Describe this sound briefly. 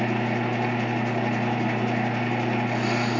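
South Bend lathe running at slow speed with a steady motor hum while a carbide parting tool is hand-fed into the spinning workpiece.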